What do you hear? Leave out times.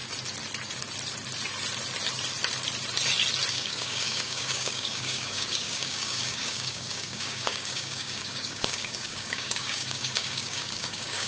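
Chicken liver pieces sizzling as they fry in shallow hot oil in a stainless steel wok, a steady hiss with a few sharp clicks and pops.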